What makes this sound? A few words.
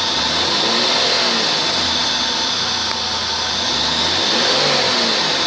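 car engine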